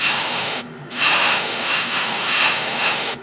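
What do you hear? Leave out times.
Gaahleri GHAD-39 airbrush spraying.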